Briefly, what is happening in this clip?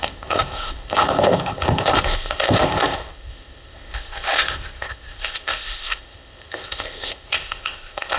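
Handling noises of interior trim parts and tools being worked on.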